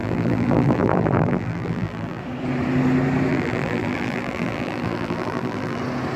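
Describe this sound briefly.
Street traffic heard in several short clips: cars and trucks driving by and pulling away from intersections, with engine hum and tyre noise. The recording cuts off abruptly several times as one clip gives way to the next.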